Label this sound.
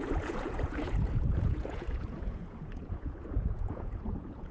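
waves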